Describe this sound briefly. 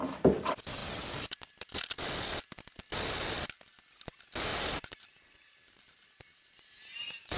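Cordless drill run in several short bursts with a 1/2 inch bit, wallowing out a drilled hole in a truck running board's flange to widen it.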